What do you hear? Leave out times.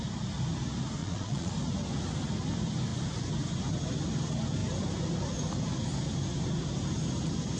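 Steady low rumbling background noise, even throughout with no distinct events.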